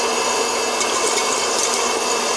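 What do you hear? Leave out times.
Proctor Silex hot-air popcorn popper running: the fan motor makes a steady whirring hum, and scattered sharp pops of kernels bursting come through it every so often.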